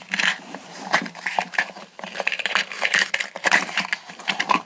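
Handling noise close to the recording phone's covered microphone: irregular rustling and crinkling with many small clicks and knocks.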